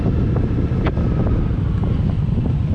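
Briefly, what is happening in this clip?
Indian Scout Sixty's liquid-cooled V-twin engine and exhaust running under way, its note rising and falling several times as the bike speeds up and eases off.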